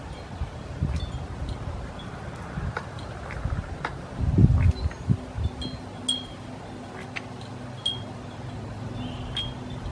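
Wind chimes ringing lightly: a sparse scatter of single high tinkles, one every second or so, with a brief low rumble about four and a half seconds in.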